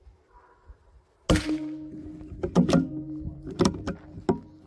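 A single shot from a CZ 452 bolt-action .22LR rifle, a sudden crack about one and a half seconds in, followed by the bolt being worked to reload: several sharp metallic clicks in two quick groups.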